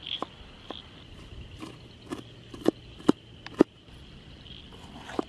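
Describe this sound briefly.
Chef's knife slicing a red onion and a green bell pepper on a wooden cutting board.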